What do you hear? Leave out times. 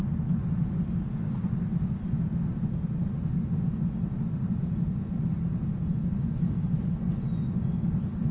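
Steady low rumble of a moving vehicle.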